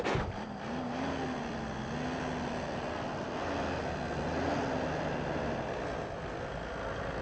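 Toyota Land Cruiser engine labouring as the 4x4 ploughs through deep snow, its pitch wavering up and down. There is a sharp knock about half a second in.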